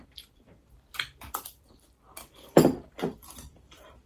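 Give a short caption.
Close-miked eating: chewing and mouth sounds, with short sharp clicks of a metal spoon against dishes, three of them louder than the rest.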